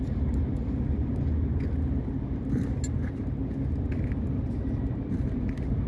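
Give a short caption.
Steady low drone of an idling engine.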